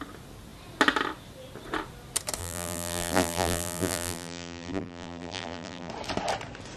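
Paper and plastic stationery being handled on a wooden desk: scattered light taps, clicks and rustles, with a brief steady tone about two and a half seconds in.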